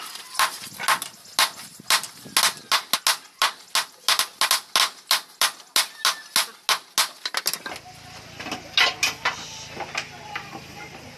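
Hand hammer striking a red-hot steel knife blade on a small steel post anvil: about 25 sharp, ringing blows at two to three a second, drawing out the hot blade. The hammering stops about seven and a half seconds in, leaving a faint low hum and a few light knocks.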